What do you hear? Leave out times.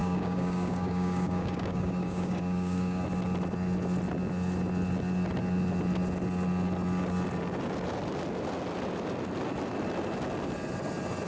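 A small open boat's motor runs steadily at cruising speed, a constant even-pitched drone.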